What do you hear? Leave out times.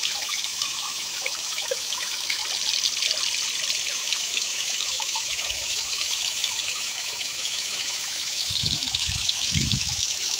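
Thin streams of water pouring from stainless-steel spouts onto metal grates and into a concrete trough: a faint, steady trickle.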